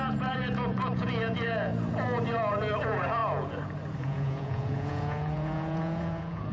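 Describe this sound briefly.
Several bilcross race cars on track, their engines revving up and falling back again and again through the corners and gear changes.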